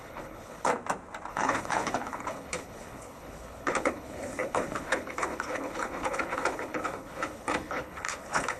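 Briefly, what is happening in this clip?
Screws being worked with a hand screwdriver on a metal panel mount.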